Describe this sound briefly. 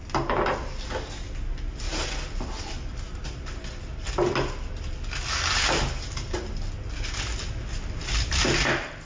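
Knife slicing through a head of cabbage on a wooden cutting board: irregularly spaced cuts through the leaves and knocks of the blade against the board.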